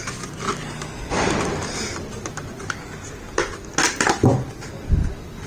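Smartwatch packaging being handled as the watch is lifted out of its box: a soft rustle about a second in, then a run of sharp clicks and taps and a dull thump near the end.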